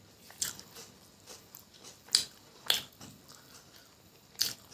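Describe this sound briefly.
Close-up eating sounds of chicken biryani eaten by hand.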